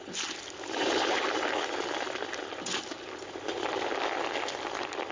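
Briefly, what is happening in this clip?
Young potatoes tipped into hot lamb fat in a cast-iron kazan.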